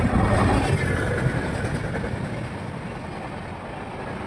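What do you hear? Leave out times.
Passenger coaches of an express train running through a station at speed without stopping: a steady rushing rumble and clatter of wheels on rail.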